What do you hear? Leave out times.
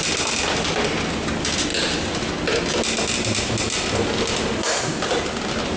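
White plastic Stormtrooper armour plates (the abdomen front and back plate) clattering and knocking as they are handled and strapped on, with many irregular clicks and rattles of the straps and fittings.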